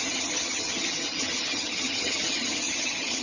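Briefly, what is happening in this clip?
Band sawmill machinery running steadily, an even hiss and hum that stays the same throughout without rising or falling.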